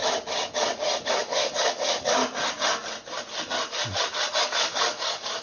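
Rod saw blade in a hacksaw frame cutting through a graphite golf driver shaft: a steady rasping back-and-forth, about five strokes a second.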